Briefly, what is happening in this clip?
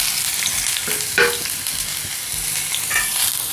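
Chopped onions sizzling in hot oil in a black kadhai, freshly dropped in, while a metal ladle stirs and scrapes them against the pan.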